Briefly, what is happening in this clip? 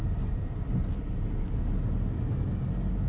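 Car driving along a road, heard from inside the cabin: a steady rumble of engine and tyres.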